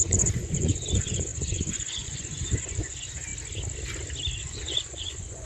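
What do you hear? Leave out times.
Evening field ambience: scattered bird chirps.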